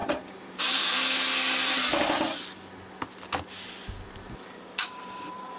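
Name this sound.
cordless drill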